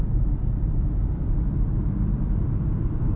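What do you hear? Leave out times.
Road and engine noise inside a Renault Captur cruising on a country road: a steady low rumble.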